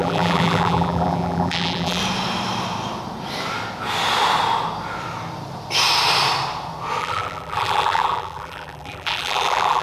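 A man breathing hard during a weightlifting set: a series of forceful exhales about a second or so apart, a sign of straining through the reps. A steady low hum runs underneath.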